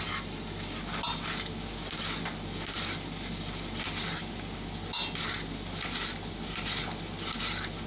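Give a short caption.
Chopped shallots, green chillies and garlic sizzling in oil in a kadai, being sautéed until golden while a slotted metal spatula stirs them.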